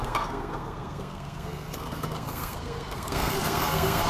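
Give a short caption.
KTM motorcycle engine running steadily at low revs as the bike rolls slowly at walking pace.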